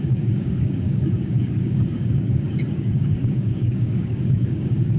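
Steady low rumble of a jet airliner's cabin in flight: engine and airflow noise heard from a window seat.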